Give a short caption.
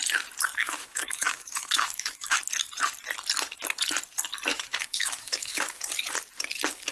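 Close-miked mouth sounds of a person chewing sea hare meat.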